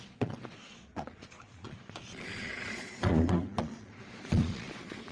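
Several clunks and clicks of a 2003 Hyundai Getz being opened up, its door and bonnet latches worked, spread over a few seconds.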